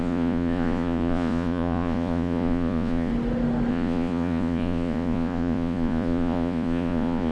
Willy-Brandt-Platz, Erfurt, Germany - Erfurt tram station ambience 2
Glides of tram wheels and people.
Recording gear: Zoom F4 field recorder, LOM MikroUsi Pro.